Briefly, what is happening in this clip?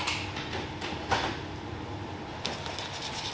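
Spatula knocking and scraping against a stainless steel mixing bowl as chocolate mixture is folded into cake batter, in irregular clanks.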